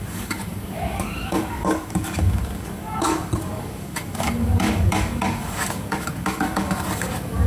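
Fingers handling a hard plastic toy dollhouse: scattered light clicks and taps of plastic with soft rubbing, the sharpest clicks clustered in the middle.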